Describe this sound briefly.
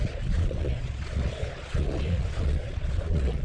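Wind rumbling on the microphone, with water splashing as a hooked barramundi thrashes at the surface.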